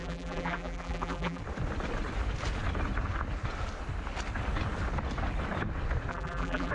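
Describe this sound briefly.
Wind rushing over a bike-mounted camera microphone while a mountain bike clatters down a rocky technical trail, with frequent sharp knocks and rattles from the wheels and frame hitting rocks and loose stones.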